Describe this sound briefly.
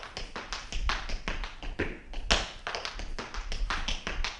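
Tap dancing.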